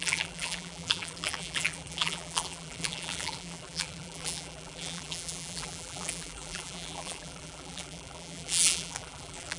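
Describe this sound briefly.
A Pembroke Welsh Corgi lapping water from a bowl.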